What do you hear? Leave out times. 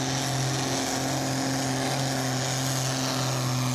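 John Deere diesel tractor engine at full throttle under heavy load, pulling a weight-transfer sled.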